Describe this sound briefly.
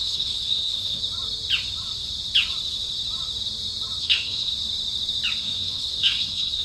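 Insects trilling steadily with birds chirping over them.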